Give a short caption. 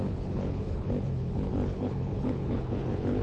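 Sport quad's engine running on the road under throttle, its pitch rising and falling as the rider revs and eases off.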